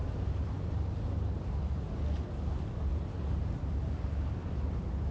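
Steady low rumble of a river cruise boat under way, mixed with wind buffeting the microphone and water washing past the hull.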